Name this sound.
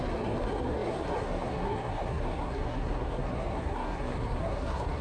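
wind and water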